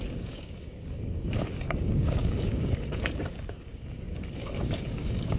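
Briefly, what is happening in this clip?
Wind rushing over the microphone of a rider-worn camera during a fast downhill mountain-bike descent on a dirt forest trail, with rumble and clattering from the bike over rough ground.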